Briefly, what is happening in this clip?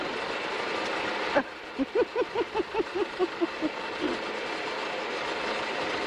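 A backhoe's engine running steadily as the boom and bucket dig.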